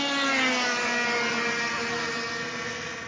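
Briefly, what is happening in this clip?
Racing snowmobiles passing at speed.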